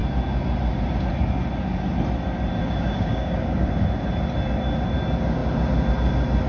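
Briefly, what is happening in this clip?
Class 57 diesel locomotive's EMD two-stroke V12 engine running as it approaches light engine, its low rumble growing steadily louder as it draws near.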